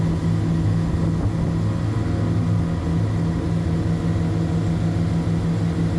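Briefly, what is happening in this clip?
A boat's engine running steadily under way: an even, loud drone with a constant hiss over it.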